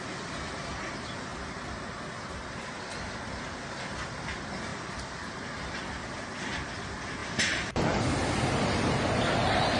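Fast floodwater rushing and churning debris, a steady noise. About seven and a half seconds in, an abrupt cut brings a louder storm: strong wind and driving rain.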